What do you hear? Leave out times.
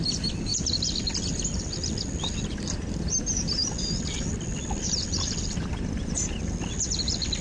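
Birds chirping and singing faintly and repeatedly over low steady background noise.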